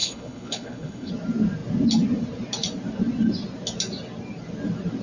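Computer mouse clicking: about half a dozen sharp single clicks at irregular intervals.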